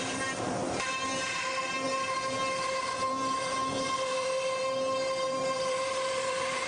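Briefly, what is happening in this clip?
CNC router running with a steady high-pitched spindle whine while it routes a sheet on its bed.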